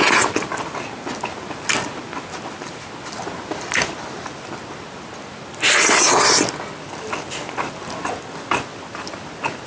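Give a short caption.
Close-up eating sounds of a man eating rice and mustard greens by hand: wet chewing with frequent small smacking clicks.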